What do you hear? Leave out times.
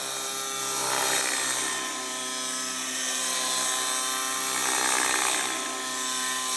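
Radio-controlled model helicopter flying aerobatics: a continuous high whine from its motor and rotors.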